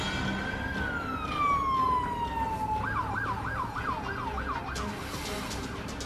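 Police emergency-vehicle siren: one slow wail rising then falling, then switching to a fast yelp of about three sweeps a second that fades out.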